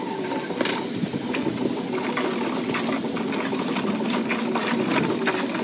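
Wet feathers being pulled by hand from scalded chickens: a rapid, continuous crackling and rasping.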